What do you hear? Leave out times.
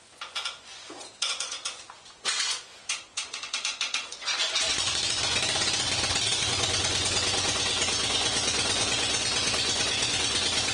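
Whizzer motorbike's single-cylinder four-stroke engine.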